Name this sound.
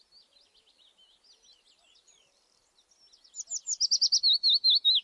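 bird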